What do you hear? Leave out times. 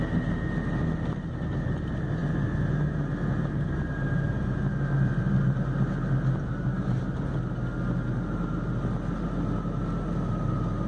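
MAN Lion's City Hybrid city bus driving, its hybrid electric drive whining over a steady road and engine rumble.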